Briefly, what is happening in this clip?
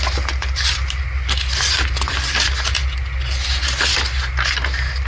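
Sheets of a paper notebook being lifted and turned by hand: a run of dry rustles and short flicks of paper.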